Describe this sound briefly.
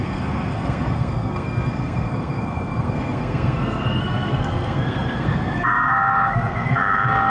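Siemens light rail train pulling away: its traction motors whine, rising in pitch as it accelerates, over a steady running rumble.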